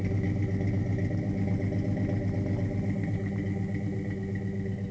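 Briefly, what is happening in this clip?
A 1966 Ford Falcon's 200 cubic-inch straight-six idling steadily, heard at the tailpipe through split Hooker headers and two Flowmaster mufflers.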